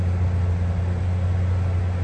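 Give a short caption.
An engine idling with a steady low drone and fainter hums above it, unchanging throughout.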